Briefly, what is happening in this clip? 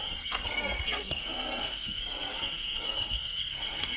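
Mountain forest ambience: a steady high-pitched insect drone with many short, very high bird chirps scattered over it.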